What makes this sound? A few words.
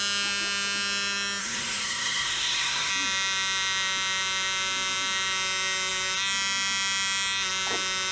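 electrical hum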